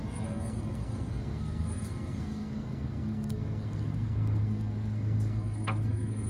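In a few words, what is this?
motor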